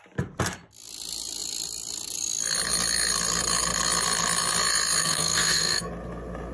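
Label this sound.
power tools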